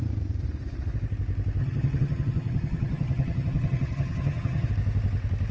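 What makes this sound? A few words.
motorcycle engine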